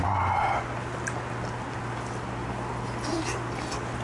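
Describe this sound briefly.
A person eating hot fish stew.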